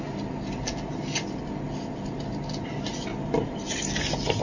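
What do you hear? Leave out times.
Small plastic-handled craft scissors snipping through paper.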